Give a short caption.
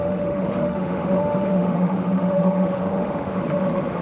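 Riding a bicycle along a paved road.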